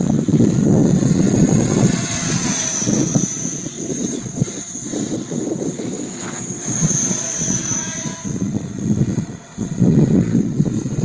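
Align T-Rex 550E electric RC helicopter in flight: the high whine of its brushless motor and drive gears, with the churn of the rotor blades. The pitch dips and rises again twice as the helicopter passes and turns overhead.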